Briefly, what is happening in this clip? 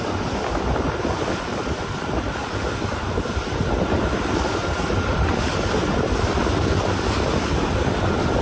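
Wind buffeting the microphone on a moving small boat, mixed with the rush of sea water past the hull.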